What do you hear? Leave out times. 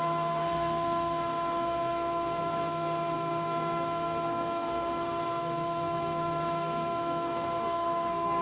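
Minimax FS41 Elite S combination jointer/planer running as a thickness planer with a steady whine.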